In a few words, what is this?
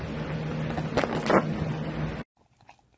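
dog drinking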